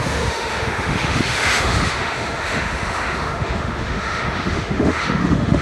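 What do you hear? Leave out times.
Jet aircraft flying past.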